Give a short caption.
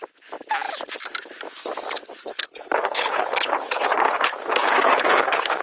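Concrete being mixed in a wheelbarrow with a long-handled tool.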